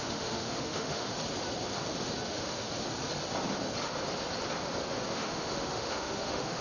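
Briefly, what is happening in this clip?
Modern sawmill lumber-handling machinery running.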